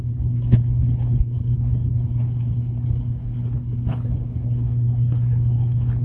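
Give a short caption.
Steady low electrical buzzing from a substation and its power lines, with occasional footsteps on dirt.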